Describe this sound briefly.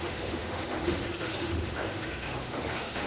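Handheld shower head spraying a steady stream of water onto a cat in a bathtub, a continuous hiss and splash of running water.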